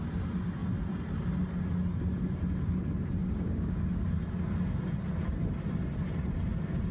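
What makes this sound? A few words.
combine harvester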